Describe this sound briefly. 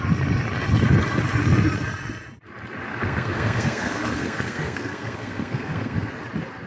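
Wind buffeting the microphone and tyre rumble from a Gunai MX25 electric enduro bike riding on tarmac.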